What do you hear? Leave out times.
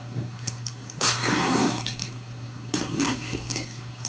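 A blade slitting the packing tape on a cardboard shipping box, with irregular scrapes, taps and handling of the cardboard.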